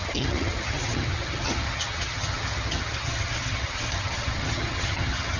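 Light clicks and taps of small RC-car parts being handled: a hex driver and the carbon-fibre chassis plate as a screw is started, with one louder knock about half a second in. A steady low hum lies underneath.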